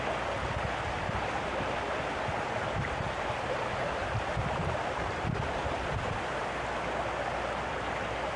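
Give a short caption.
Steady wash of water.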